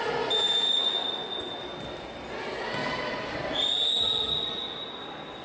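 Referee's whistle blown twice in long high blasts about three seconds apart, each trailing off slowly in the gym, over a murmur of crowd noise.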